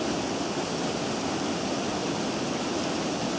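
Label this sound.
flowing water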